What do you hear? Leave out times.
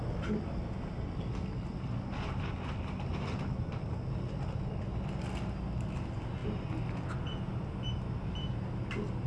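Steady rumbling handling and rubbing noise on a handheld phone's microphone while walking through a store.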